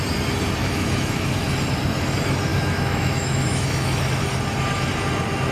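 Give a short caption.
Double-stack freight train rolling past, its wheels squealing in thin high tones as it takes the curved trestle over the steady rumble of the cars.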